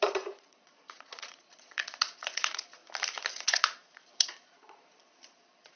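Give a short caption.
Foil snack wrappers crinkling as they are handled, pulled from a tin and cut open with scissors.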